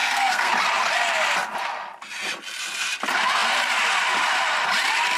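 Tonka XT Ricochet RC car's electric motors and gears running at full whine with the wheels off the ground, in two bursts with the pitch rising and falling. This is a function test after repair.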